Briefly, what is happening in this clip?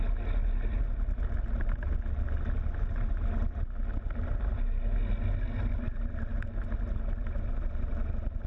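Go-kart engine running under load at speed, picked up by a camera on the kart's loosely fixed front plastic fairing, with wind noise and rattling clicks.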